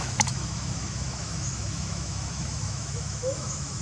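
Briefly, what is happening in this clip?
Steady high-pitched drone of insects over a low rumble.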